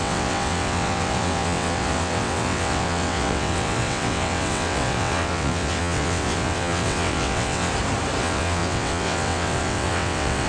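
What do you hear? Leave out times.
Inside the cab of a BDZ class 44 Škoda electric locomotive running at speed.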